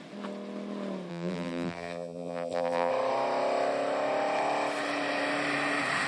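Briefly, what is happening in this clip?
Historic rally cars at full speed on a gravel special stage, engines revving hard and falling away as the drivers shift and lift, in several separate passes cut together.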